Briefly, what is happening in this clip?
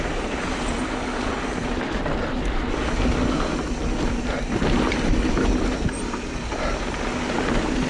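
Mountain bike rolling over a rough dirt and rock trail: tyres on the ground and the chain and frame rattling, with scattered knocks over bumps and a steady low rumble of wind on the microphone.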